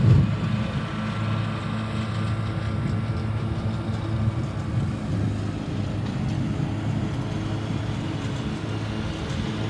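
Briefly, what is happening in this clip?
An engine running steadily with an even, low hum, over outdoor hiss.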